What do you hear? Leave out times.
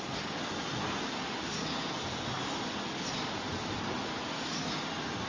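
YB-1450BG semi-automatic flute laminating machine running.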